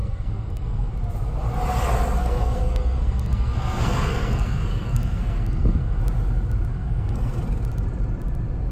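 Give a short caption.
Steady low rumble of a car's engine and tyres, heard from inside the cabin while driving on a highway.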